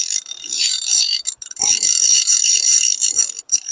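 A fly reel's click-and-pawl ratchet rattling as the spool turns while line is wound on or off, in several short spurts with brief pauses. The reel is a bit noisy.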